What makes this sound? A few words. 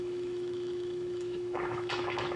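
hookah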